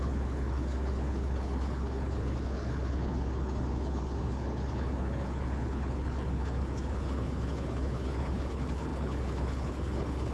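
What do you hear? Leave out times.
Rice combine harvester running steadily as it cuts standing paddy: a constant low engine hum under an even mechanical rush.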